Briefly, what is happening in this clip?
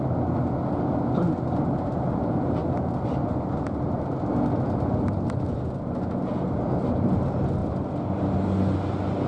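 Steady road and engine noise of a car being driven, a continuous low rumble with a faint engine hum and no sharp events.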